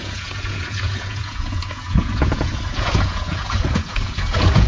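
Water splashing and sloshing, with a few sharp knocks about two seconds in and near the end.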